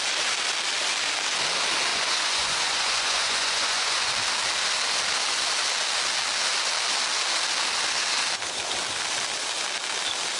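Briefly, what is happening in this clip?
Heavy rain falling steadily, pattering on the clear plastic sheeting of a small bamboo dome shelter, a dense unbroken hiss.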